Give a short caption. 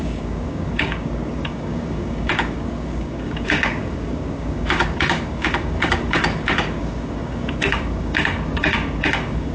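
Keys being pressed one at a time on an Apple //e keyboard: separate sharp keystroke clicks, irregularly spaced with short pauses, as menus and settings are stepped through.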